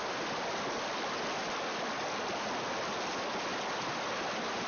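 River water rushing and churning through a narrow rock channel, a steady, unbroken rush.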